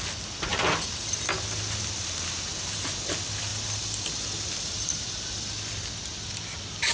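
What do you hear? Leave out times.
Bayite keychain ferro rod scraped with the squared spine of a stainless Stanley 10-049 pocket knife blade: several short, sharp scrapes throwing sparks into dry leaves to light them.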